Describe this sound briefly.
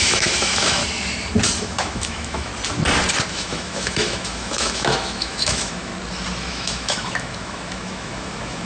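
Handling noise from a phone held in the hand: scattered clicks, taps and rustles.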